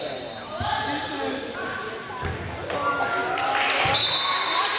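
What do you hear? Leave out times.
Volleyball being played on a gym floor: the ball is struck several times with thuds that echo in the hall, over voices calling and talking.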